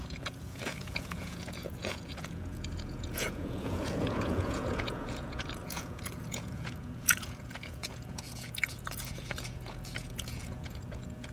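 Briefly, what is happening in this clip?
Crunching bites and chewing of a battered fried skewer, with many sharp crisp clicks.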